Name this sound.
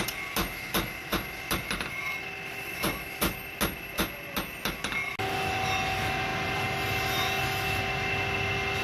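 hammer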